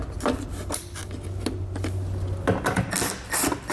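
Sharp plastic clicks and handling of a car taillight housing as its wiring is plugged in and it is fitted back in place. Near the end, a cordless drill/driver runs in a few short bursts, driving in the taillight's fasteners.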